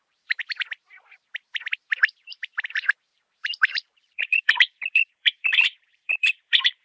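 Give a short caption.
Quail (batair) calling: quick groups of three or four short, sharp, high notes, alternating with denser rasping bursts of calls, with brief pauses between series.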